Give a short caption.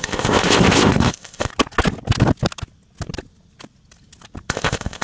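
Plastic fridge parts being handled and fitted back into a freezer compartment: irregular knocks and clicks.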